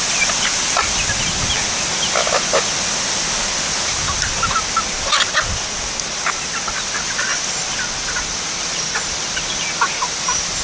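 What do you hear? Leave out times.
A mixed flock of desi chickens and roosters making short, scattered calls over a steady hiss, with a few sharp clicks.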